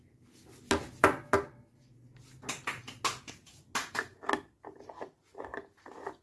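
A spoon clinking and scraping against a small cosmetic jar as cream is packed into it, a series of light, irregular clicks, followed near the end by the jar's lid being fitted on.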